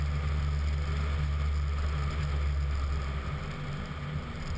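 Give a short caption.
Vauxhall race car's engine running hard on track.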